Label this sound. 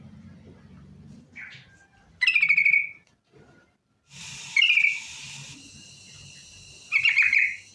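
bulbul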